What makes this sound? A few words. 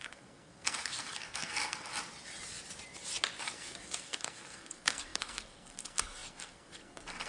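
leaves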